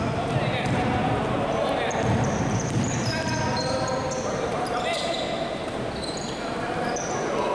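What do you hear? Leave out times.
A basketball being dribbled and bounced on an indoor court during a game, with players' voices calling out, all echoing in a large sports hall.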